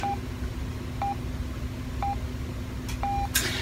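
Radio time signal: four short, faint beeps of the same pitch about a second apart, the last one held longer, marking the top of the hour.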